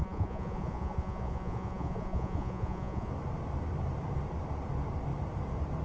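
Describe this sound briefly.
Steady flight-deck noise of an Airbus A320 on approach: a constant low rush of air and engine noise with no changes or distinct events.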